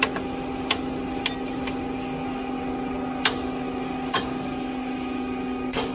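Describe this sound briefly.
A hammer strikes the steel coupling clamp on a concrete pump truck's discharge pipe about two dozen times, in sharp metal blows at uneven intervals, knocking the clamp tight on the pipe joint. Underneath runs the steady drone of the pump truck's engine.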